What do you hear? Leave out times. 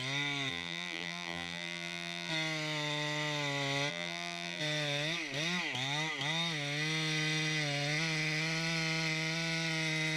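Stihl 064 Magnum two-stroke chainsaw sawing into redwood at full throttle, its pitch dipping again and again as the chain loads up in the wood.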